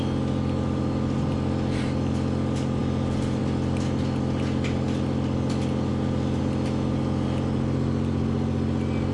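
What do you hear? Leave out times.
Cabin sound of a JR Hokkaido H-100 DECMO diesel-electric railcar under way: a steady engine-generator drone with a buzzing rattle from something vibrating somewhere in the car.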